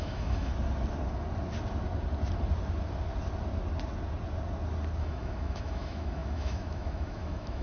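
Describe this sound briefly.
Steady low rumble of a car heard from inside its cabin.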